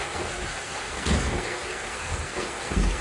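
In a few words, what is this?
handling noise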